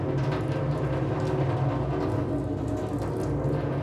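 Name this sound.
water tap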